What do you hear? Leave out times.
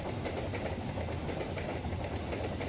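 Empty open-top coal wagons of a Babaranjang coal train rolling past close by, a steady rumble of steel wheels on the rails.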